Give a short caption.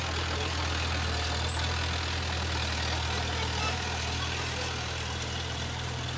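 Bulldozer's diesel engine running with a steady low hum. The level rises and falls as the machine works.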